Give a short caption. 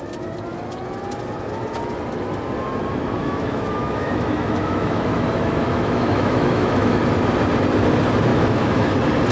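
Rimac Nevera R's electric motors under full-throttle acceleration, heard from inside the cabin.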